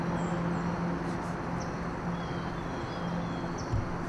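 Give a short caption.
Outdoor field ambience: a steady low drone from a distant engine, wavering in pitch, under small repeated high chirps from birds or insects, with a couple of short thumps.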